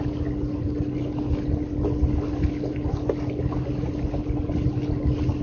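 Boat motor running steadily as the boat moves along, a constant hum over a low rumble.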